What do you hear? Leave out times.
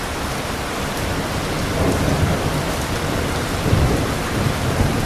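Steady heavy rainfall, a dense even hiss of rain falling on pavement.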